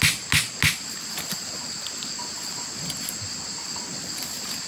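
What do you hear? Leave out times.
A bamboo stake being driven into the ground with a machete.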